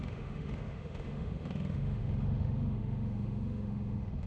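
Okuma Epixor spinning reel being cranked steadily, a low mechanical whirr of its gears as a small hooked tigerfish is reeled in.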